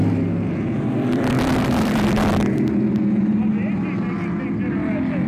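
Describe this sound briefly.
Modified race cars running laps on a paved oval, their engines loud and continuous.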